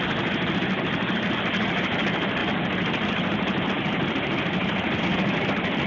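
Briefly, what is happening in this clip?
Boeing Vertol tandem-rotor helicopter running, its turbines and two rotors making a loud, steady drone.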